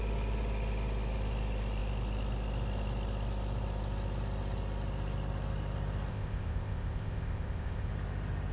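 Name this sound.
tractor engine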